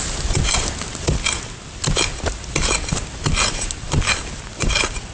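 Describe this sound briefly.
A hand digging tool chopping repeatedly into soil and roots around the base of a wild hải châu (Sageretia) clump, digging it out for bonsai.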